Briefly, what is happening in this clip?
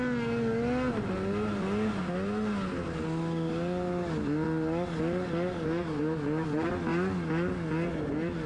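Snowmobile engine running under throttle, its pitch rising and falling with the throttle.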